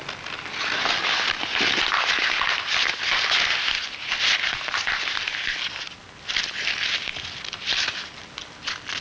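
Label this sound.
paper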